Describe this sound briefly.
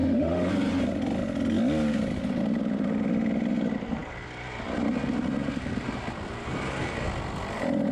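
2001 Kawasaki KDX 220 two-stroke single-cylinder dirt bike engine being ridden on a trail. The throttle is worked on and off over and over, so the engine note climbs and drops back.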